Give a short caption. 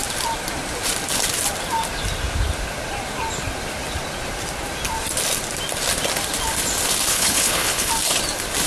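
Scattered light clicks and rustles of bare feet on dry leaves and a woven bamboo mat being handled.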